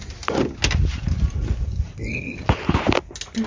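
Rustling and handling noise with several sharp clicks and knocks, and a brief high squeak about two seconds in.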